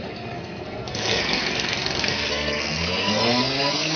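A power cutting tool running: a harsh cutting noise starts about a second in, and about three seconds in a motor's pitch rises as it speeds up, then holds steady.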